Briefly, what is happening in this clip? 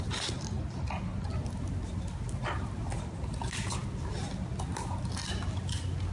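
Chow chow puppies moving about and chewing on a hard floor: irregular sharp clicks and taps over a low steady hum.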